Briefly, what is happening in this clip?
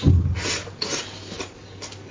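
Close-miked chewing and lip-smacking of someone eating glazed braised chicken wings, with many quick wet clicks of the mouth and now and then a light clack of chopsticks.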